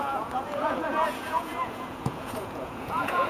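Football players shouting and calling to each other across the pitch, short overlapping calls throughout, with wind rumbling on the microphone and an occasional thud of the ball being kicked.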